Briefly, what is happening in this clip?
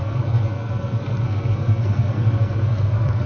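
Kitchen fan running with a steady low hum and a faint even hiss.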